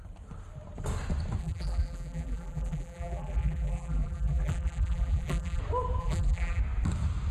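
Basketball bouncing on a hardwood gym floor: four sharp bounces about a second apart in the second half, with a short sneaker squeak among them as players run up the court.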